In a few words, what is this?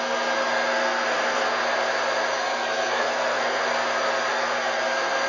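lathe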